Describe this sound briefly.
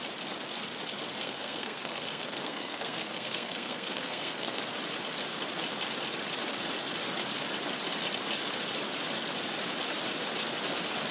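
Heavy rain falling steadily as a hiss that slowly grows heavier.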